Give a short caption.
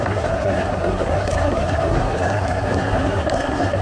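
Motor-driven meat grinder running steadily as it grinds ice cream and wafer and pushes it out through the plate.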